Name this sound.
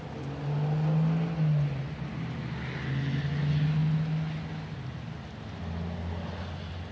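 engine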